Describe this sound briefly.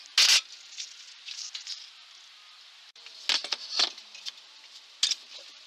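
Scattered sharp clicks and knocks of workshop parts being handled: a steel threaded rod and its washers clinking against MDF boards.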